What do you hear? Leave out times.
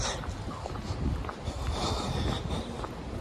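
Outdoor walking sound on a handheld phone: a steady low rumble of wind and handling on the microphone.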